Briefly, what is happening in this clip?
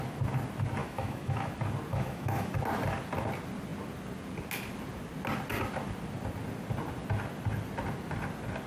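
Irregular sharp clicks and taps from a small precision screwdriver working screws out of a laptop's plastic underside, some in quick clusters of two or three.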